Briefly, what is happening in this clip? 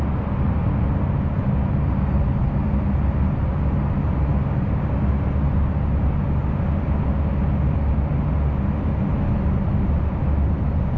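Scania S650 V8 lorry cruising, its engine's steady low drone and tyre and road noise heard from inside the cab.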